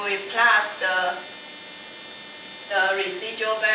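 A person speaking in short phrases, with pauses, over a steady electrical hum.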